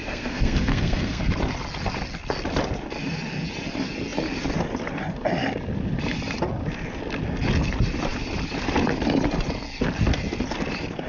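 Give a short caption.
Yeti SB5 full-suspension mountain bike rolling fast down a dirt and rock singletrack: tyres running over dirt and stones and the bike rattling, with sharper knocks as it hits bumps, loudest a few times.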